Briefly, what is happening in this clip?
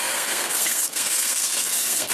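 A 1 kW fiber laser cutter cutting thin sheet steel.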